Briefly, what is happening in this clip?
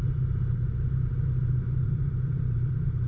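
Rotax 912 four-cylinder aircraft engine and propeller of a TL-3000 Sirius running steadily at taxi power, heard from inside the cabin as a constant low drone.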